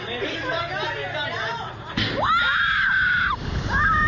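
Slingshot reverse-bungee ride launching: nervous chatter from the riders, then a sudden bang about halfway in as the capsule is released. One rider lets out a long, high scream as it is flung upward, and rushing wind rises under it near the end.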